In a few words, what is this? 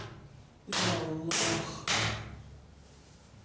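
hand slap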